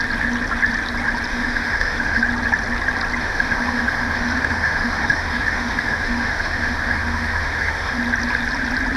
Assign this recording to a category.
Soundscapes > Nature